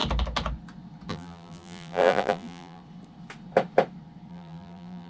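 Computer keyboard keystrokes typing a terminal command: single clicks and short quick runs, stopping about four seconds in.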